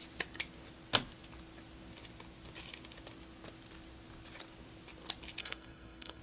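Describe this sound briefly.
Trading cards being handled on a table: scattered light clicks and taps as cards are flicked, squared and laid down, some in quick little clusters, over a faint steady low hum.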